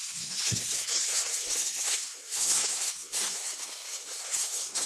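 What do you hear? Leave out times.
Aluminium foil crinkling and crackling in a dense run of small crisp crackles as it is pressed and crimped down over a baking tray by hand.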